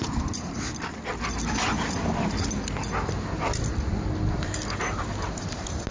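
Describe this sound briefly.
Two Airedale terriers playing together at close range, with dog vocal sounds and the noise of their romping.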